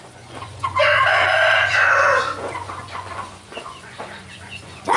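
A rooster crowing once: one long call starting about a second in and lasting about a second and a half. A short sharp sound near the end.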